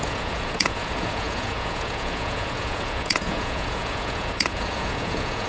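Three sharp computer-mouse clicks, the first about half a second in and the last two close together near the middle, over faint steady room hiss.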